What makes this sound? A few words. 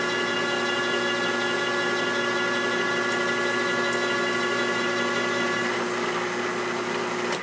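drill press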